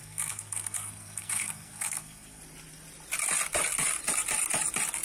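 A few light clinks as garlic cloves are dropped into a speckled enamel pot, then, about three seconds in, a wooden pestle starts pounding the garlic in the pot: a fast run of sharp knocks, several a second.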